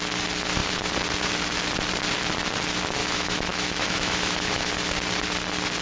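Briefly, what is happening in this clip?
Worn film soundtrack noise: steady hiss and a low electrical hum.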